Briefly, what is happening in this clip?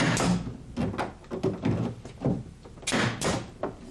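Pneumatic finish nailer firing nails through pine tongue-and-groove paneling into the wall studs.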